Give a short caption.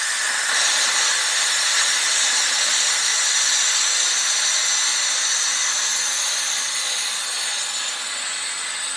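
ESAB Cutmaster 40 plasma cutter running at 40 amps and cutting quarter-inch plate. A short burst as the torch fires.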